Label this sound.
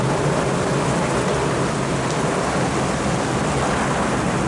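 rainstorm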